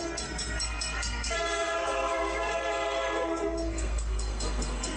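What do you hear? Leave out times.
Coaster commuter train led by an EMD F40PH diesel locomotive sounding its air horn for a grade crossing: long, long, short, long, over a crossing bell ringing steadily and the low rumble of the diesel. After the last blast the louder rushing noise of the train going by takes over.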